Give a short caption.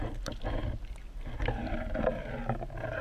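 Water sloshing and rushing around a GoPro in its waterproof housing as it is moved about under water, heard muffled, with two sweeping swells. Later come a few short splashes and knocks as the camera is handled near the surface.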